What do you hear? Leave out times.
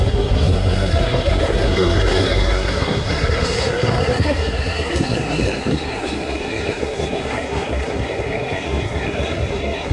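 Electric locomotive running close by: a steady low rumble under several high whining tones that slowly fall in pitch.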